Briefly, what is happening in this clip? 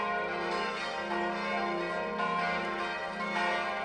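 Five large electrically swung church bells, cast by De Poli in 2010 and tuned F, G, A, B-flat and C, ringing together in a festive 'distesa', the call to Sunday Mass. Their strokes overlap in a continuous, rolling peal with long ringing tones.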